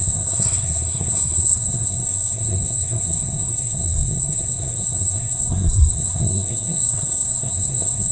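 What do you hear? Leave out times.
Steady, unbroken high-pitched insect chorus over a low rumble.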